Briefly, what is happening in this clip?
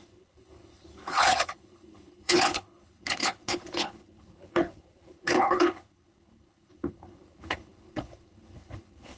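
Irregular knocks and short clatters of hard objects being handled, about a dozen, some single sharp taps and some longer rattling scrapes, over a faint steady hum.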